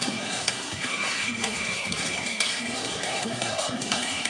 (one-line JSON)
{"title": "Neukölln, Berlin, Deutschland - Berlin. Demonstrationszug – Herrfurthstraße", "date": "2012-05-20 16:00:00", "description": "Standort: Vor Herrfurthstraße 11-12, Blick Richtung Straße (Süd).\nKurzbeschreibung: \"Lärmdemo\" gegen die \"Luxusbebauung\" des Tempelhofer Feldes.\nField Recording für die Publikation von Gerhard Paul, Ralph Schock (Hg.) (2013): Sound des Jahrhunderts. Geräusche, Töne, Stimmen - 1889 bis heute (Buch, DVD). Bonn: Bundeszentrale für politische Bildung. ISBN: 978-3-8389-7096-7", "latitude": "52.48", "longitude": "13.42", "timezone": "Europe/Berlin"}